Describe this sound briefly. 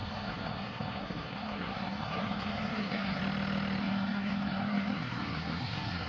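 Dodge Ram 3500's 5.9-litre inline-six turbo diesel engine running steadily.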